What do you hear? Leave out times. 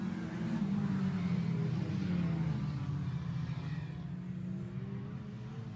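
Several Lightning Rods saloon race cars running hard around an oval track together. Their overlapping engine notes rise and fall as the cars accelerate and pass.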